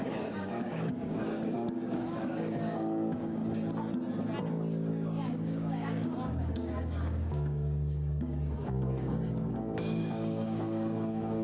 φοιτητικό κέντρο πανεπιστημιου βουτών, Iraklio, Greece - primal jam
You're listening to a primal, unplanned jam that took place in fititiko kendro, university of Crete. The jam was organized by a group of people in the context of a festival called Makrovoutes. People who attended the festival contributed with guitars, drums, lute and other instruments. I used an h1n zoom recorder.